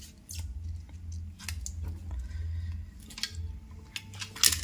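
Scattered small plastic clicks and rustles of wire connectors being handled and pulled off an air-conditioner circuit board, over a low uneven rumble; the loudest clicks come near the end.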